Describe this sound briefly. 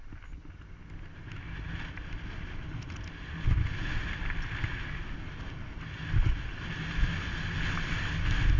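Wind rushing over the microphone of a rider-mounted camera on a fast downhill mountain-bike run, with the low rumble and rattle of the bike's tyres and frame over rough dirt. There are many short knocks from bumps.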